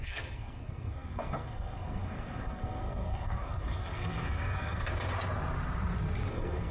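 Outdoor ambience: a steady low rumble with a few scattered clicks and scuffs, and a faint high ticking repeated several times a second.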